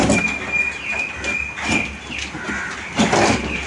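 A few irregular knocks and scrapes of a wooden crate pigeon coop being handled and set in place. A thin, steady, high tone runs through the first half.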